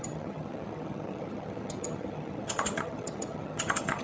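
Computer keyboard keystrokes: two taps at the start, then after a pause a quicker run of clicking keys through the second half.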